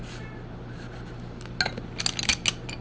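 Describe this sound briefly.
Coloured pencil rubbing and scratching on the paper of a colouring book as a picture is shaded in, over a steady low hum.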